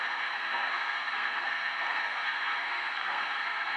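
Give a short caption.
O-gauge model trains on the layout: a steady mechanical whir and rattle.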